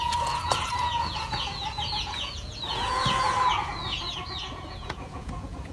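Chickens calling: a quick run of short, high, falling peeps several times a second, with a longer, steadier, lower call at the start and again a little past the middle. The calls thin out over the last couple of seconds, and there are a few light clicks.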